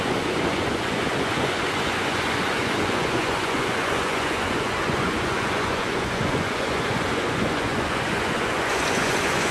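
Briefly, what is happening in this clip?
Surf washing up the beach with wind on the microphone, a steady rushing noise.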